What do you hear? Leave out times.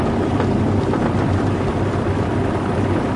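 The engine of a Samba XXL ultralight aircraft runs steadily, heard from inside the cockpit.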